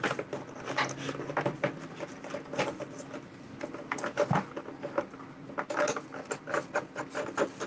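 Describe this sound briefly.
Small plastic clicks, scrapes and rattles as a Polaroid ProFlash bracket is fitted under a Polaroid ProPack camera and its knurled thumbscrew is turned by hand.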